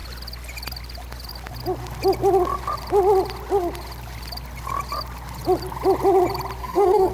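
Owls hooting in two runs of arched hoots, one a little past one and a half seconds in and another about five and a half seconds in, over a steady chorus of frogs.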